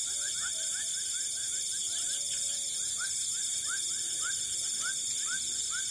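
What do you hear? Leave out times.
Night-time chorus of insects chirring steadily and high.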